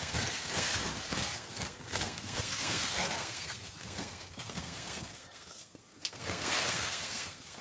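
Snow sliding off the fabric roof of a steel-framed pop-up canopy as the roof is pushed up from beneath, in several rushing swooshes with fabric rustle. It is shedding a snow load heavy enough that the canopy nearly collapsed.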